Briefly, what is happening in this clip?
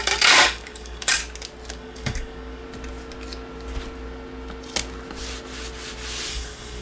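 Large cardboard sheets sliding and rubbing against each other as they are handled.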